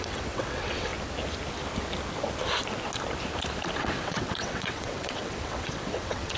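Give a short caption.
Close-up eating sounds: chewing, biting and sharp irregular mouth clicks and smacks as two people eat chicken and parathas with their hands.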